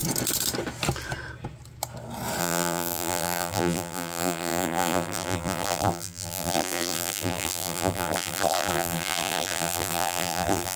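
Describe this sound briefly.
Cellophane shrink wrap being cut and peeled off a cardboard trading-card box: irregular crinkling, clicks and scraping.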